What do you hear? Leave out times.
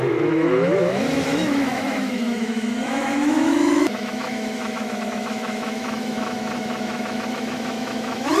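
Racing drone's electric motors and propellers buzzing, the pitch repeatedly rising and falling with the throttle.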